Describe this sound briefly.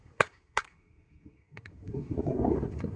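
A wooden stick jabbing and scraping at a laptop's plastic bottom case and metal plate, making about a dozen sharp, irregular taps and clicks.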